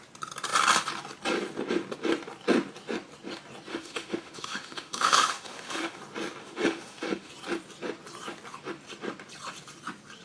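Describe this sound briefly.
Close-up crunching of frozen coloured sweet ice being bitten and chewed.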